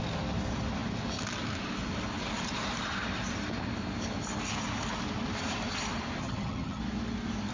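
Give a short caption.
Ice skate blades scraping and gliding on rink ice in short intermittent strokes over a steady low rink hum.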